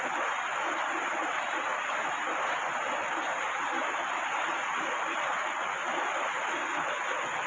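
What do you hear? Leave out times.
Heavy rain falling steadily, a continuous even hiss.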